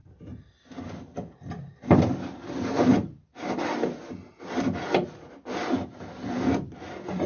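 Pencil and steel straightedge scraping along the wooden bottom of a dory, scribing the line where the centerboard must be trimmed to match the bottom's curve. The scraping comes as a series of short strokes, starting about one and a half seconds in.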